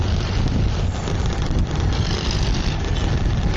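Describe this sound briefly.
Loud, steady wind buffeting on the microphone of a moving motorcycle, mixed with its engine and road noise.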